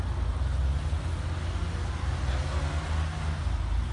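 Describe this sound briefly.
Porsche sports car engines idling in a queue, with a car pulling away and its engine note rising briefly at times. The idle makes a steady low rumble throughout.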